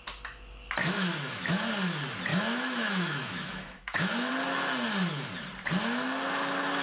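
Optimum 9200 high-speed blender pulsed five times, grinding dry shredded coconut down fine. Each pulse the motor whines up in pitch and falls away; the first three are short and the last two longer. A few light clicks come just before the first pulse.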